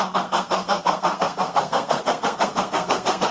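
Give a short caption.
GWR Modified Hall class 4-6-0 steam locomotive, a two-cylinder engine, starting a train away: its exhaust chuffs begin slow and quicken steadily into a rapid, even beat. The cylinder drain cocks are open, adding a steady hiss of steam.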